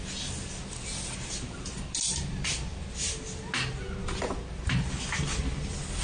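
Light rustling and brushing of fabric and fusible interfacing smoothed flat by hand on an ironing board, with a few brief crinkles, over a faint steady hum.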